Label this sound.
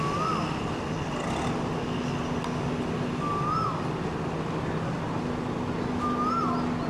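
traffic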